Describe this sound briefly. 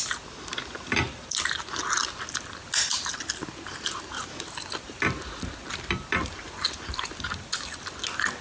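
Boiled crawfish being broken apart and peeled by hand and eaten: irregular sharp cracks and clicks of shell, with chewing and biting.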